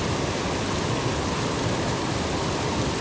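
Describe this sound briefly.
Stream water rushing as a steady hiss of noise.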